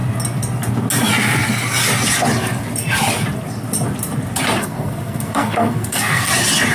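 A metal spatula scraping and knocking against a steel kadai as thick khichuri is stirred: longer scrapes with a handful of sharp knocks. A steady low hum runs underneath.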